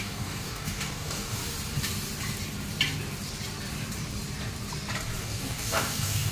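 Food sizzling steadily on a hot flat-top griddle, with a few short clicks spaced a few seconds apart.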